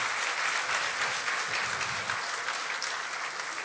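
Audience applauding, fading gradually toward the end.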